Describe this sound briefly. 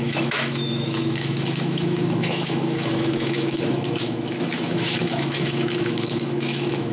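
A small clear plastic packet being pulled and twisted by hand, its thin plastic crinkling and crackling in irregular clicks while it resists opening. A steady low hum sits underneath.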